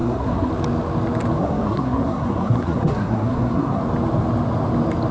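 A motor running steadily in the background, a low hum with a few steady tones, with two short knocks about two and a half seconds in.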